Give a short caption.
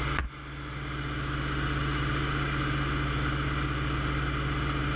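A Yak-52's nine-cylinder M-14P radial engine and propeller running steadily in flight, heard from inside the cockpit as a loud, even drone.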